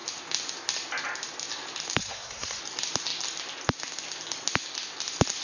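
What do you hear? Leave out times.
Mustard seeds spluttering in hot coconut oil in an aluminium kadai: a dense, steady crackle with sharper single pops as the seeds burst, the sound of tempering.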